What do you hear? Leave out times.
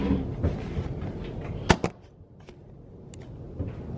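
Hinged metal cover on a combine being opened and handled.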